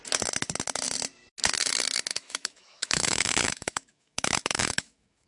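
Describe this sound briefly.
MIG wire-feed welder tacking and stitch-welding a steel exhaust pipe joint.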